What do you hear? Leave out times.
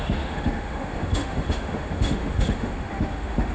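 London Midland Class 350 electric multiple unit passing close.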